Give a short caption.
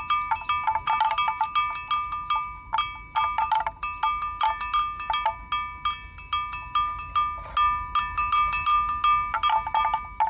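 A metal bell clanking in rapid, irregular strokes, each ringing on at the same pitch, with a few brief pauses.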